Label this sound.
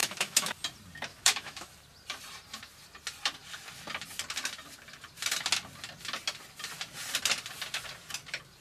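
cable handling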